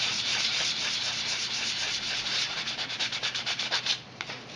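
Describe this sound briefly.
Sandpaper rubbed by hand over the iron-paint base coat of a 3D-printed plastic part, sanding it back. It is a steady scratchy hiss in long stretches.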